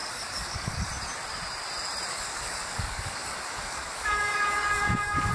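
Horn of an approaching EN57 electric multiple unit sounding one steady note from about three and a half seconds in, over wind noise. A few faint high chirps near the start.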